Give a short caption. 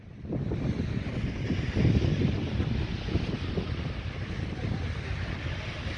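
Wind buffeting the microphone in gusts, over a steady rush of wind and city traffic in a snowstorm.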